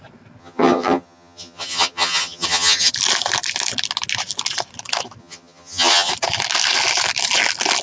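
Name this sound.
foil wrapper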